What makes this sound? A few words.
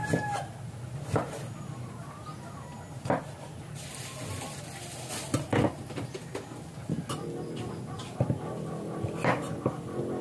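knife chopping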